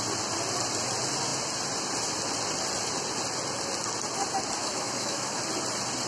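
Heavy rain falling steadily on paving: an even, unbroken hiss.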